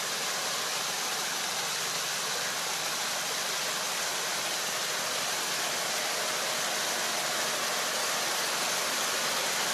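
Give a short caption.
Steady rush of muddy paddy water churned by a Kobashi puddling harrow's rotor as it works a flooded rice field, over the steady running of the half-track tractor's engine.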